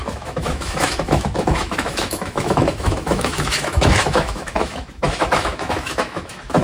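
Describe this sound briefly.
Kittens scampering and wrestling on a fabric playpen floor: irregular soft paw pats, thumps and rustling of the fabric.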